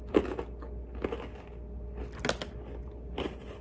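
A person chewing crunchy freeze-dried banana pieces: a few short, crisp crunches spread out over a quiet background.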